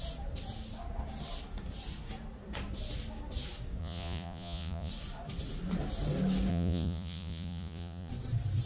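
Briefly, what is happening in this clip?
Broom bristles sweeping a tile floor in repeated short strokes.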